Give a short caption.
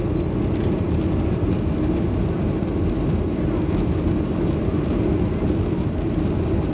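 Steady cabin noise of a Boeing 737-800 shortly after take-off, heard from a window seat over the wing: the CFM56 engines and airflow make an even rumble with a hum in the low-middle range.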